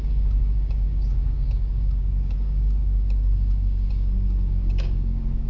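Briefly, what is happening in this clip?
A car driving along a road, heard from inside the cabin as a steady low rumble of engine and tyres.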